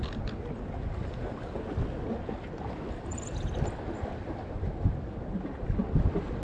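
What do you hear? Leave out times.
Wind gusting over the microphone as an irregular low rumble, with the wash of open sea water beneath it.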